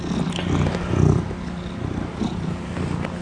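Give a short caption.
Domestic cat purring close up, a low rumble rising and falling in a steady rhythm, with a few soft clicks and rustles.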